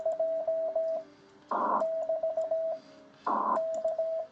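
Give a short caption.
Morse code (CW) on a ham radio transceiver: a single steady tone of one pitch keyed on and off in dots and dashes, with a few short bursts of noise.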